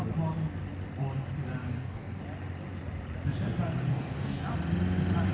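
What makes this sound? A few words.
model airplane engine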